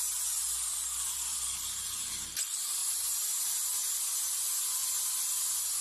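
A new Mailtank angle grinder running at no load in the hand on its first test run, a steady high-pitched motor whine. A single sharp click sounds about two and a half seconds in.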